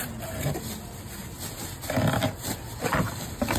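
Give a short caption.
Glass food-storage containers being handled and lifted out of a cardboard box: light handling sounds throughout.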